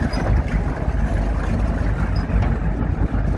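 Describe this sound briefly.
Engines of M4 Sherman tanks running as they drive past in a column: a steady low rumble with mechanical noise.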